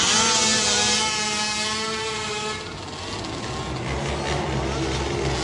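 Youth ATV racing quads' small engines revving hard as they leave the start, a high note climbing in pitch over the first few seconds. The level then dips, and a lower, rougher engine note builds from about four seconds in as the quads run around the dirt track.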